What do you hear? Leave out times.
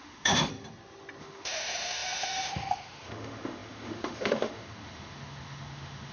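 Commercial drip coffee brewer being loaded.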